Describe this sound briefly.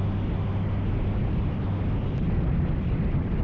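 Wind buffeting the microphone of a three-wheeled motorcycle at road speed, a loud, steady low rumble with the engine and tyre noise buried beneath it.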